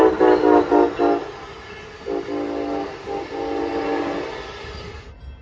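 Train horn sounding a rapid run of about four short blasts, then, after a pause, longer blasts broken by a short gap.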